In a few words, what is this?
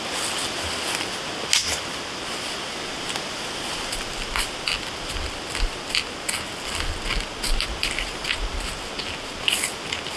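leaf litter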